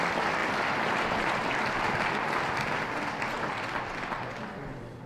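Audience applauding, the clapping dying away after about four seconds.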